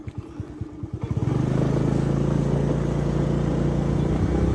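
Engine of the road vehicle carrying the camera, with slow, even pulses at first. About one and a half seconds in it picks up into a louder, steady drone under a rushing noise as the vehicle gathers speed.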